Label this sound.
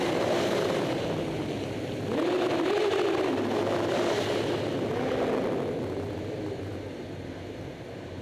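motorcycle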